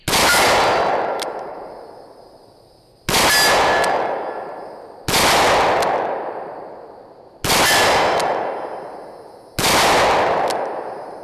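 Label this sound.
revolver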